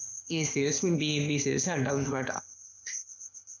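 A steady high-pitched cricket trill, pulsing quickly and evenly, under a man talking for about two seconds.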